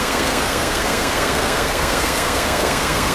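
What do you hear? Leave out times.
Steady rain falling on hard surfaces.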